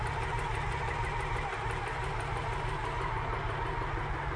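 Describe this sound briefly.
A 2006 Victory Touring Cruiser's stock Freedom V-twin engine idling steadily, with a low, even pulse and no revving.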